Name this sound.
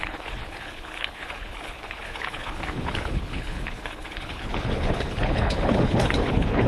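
wind noise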